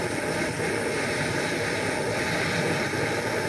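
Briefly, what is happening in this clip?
Small dental soldering torch flame hissing steadily while it heats a wire joint to make the solder flow.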